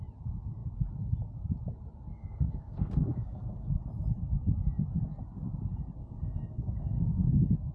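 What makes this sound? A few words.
wind noise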